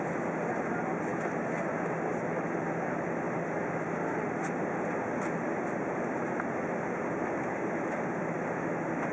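Steady cabin noise inside an Airbus A320 airliner during descent: an even rush of airflow and jet-engine noise with a faint low hum.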